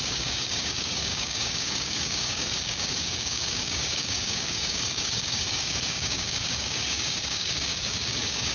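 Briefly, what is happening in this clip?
Stream water rushing over rocks, a steady gushing noise.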